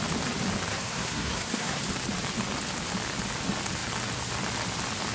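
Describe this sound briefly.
Steady rain falling on the leaves of an apple tree, a dense, even patter.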